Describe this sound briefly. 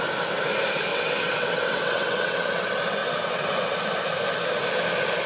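Jakadofsky model gas turbine powering a radio-controlled scale Westland Scout helicopter in flight: a steady high turbine whine with rotor noise.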